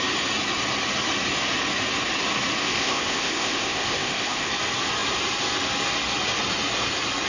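Steady, loud roar of a homebuilt turbojet engine prototype running, a rushing noise with faint steady whining tones in it.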